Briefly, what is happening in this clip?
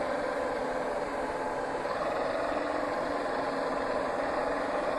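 Engine of heavy demolition machinery running steadily, its pitch wavering slightly up and down.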